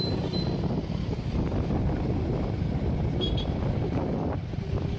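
Heavy wind rumble on the microphone mixed with road and engine noise from a moving two-wheeler, steady throughout, with a brief faint high chirp about three and a half seconds in.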